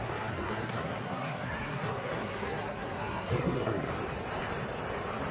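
A moving road vehicle running with a steady rumble and road noise, with a light rattling over it.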